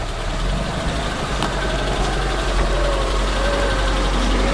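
Small off-road 4x4's engine running at low revs as it crawls slowly over a rough forest trail: a steady low rumble with a wavering mid-pitched tone, and one sharp click about one and a half seconds in.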